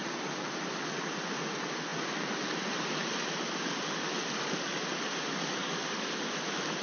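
Muddy flash-flood water rushing fast and turbulent across a road and through a rocky wash, a steady, unbroken rush of water.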